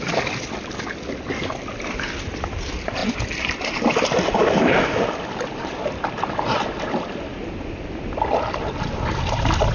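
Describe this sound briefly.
Pit bulls wading and splashing through a shallow, stony river, with the river trickling over the stones. The splashes come irregularly.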